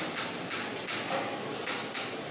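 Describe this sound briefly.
Classroom clatter.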